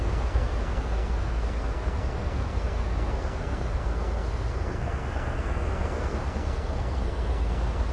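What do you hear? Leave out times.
Steady rushing of a car ferry's propeller wake churning astern, with a deep low rumble underneath.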